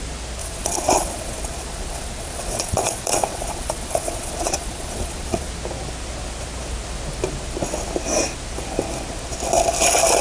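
Green glitter ribbon and gift wrap being handled and pulled off a present: soft rustling and crinkling with a few small taps, growing louder for a second or so near the end.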